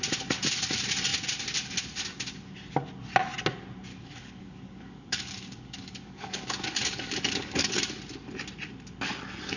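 Sliced chicken andouille sausage and cut bell peppers sliding off paper plates onto a foil-lined sheet pan: quick runs of light clicks and foil crinkles in several spells, with a couple of sharper knocks about three seconds in.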